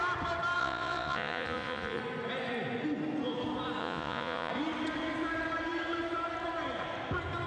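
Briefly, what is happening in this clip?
Basketball dribbled on a hardwood gym floor under loud, continuous voices that fill the hall.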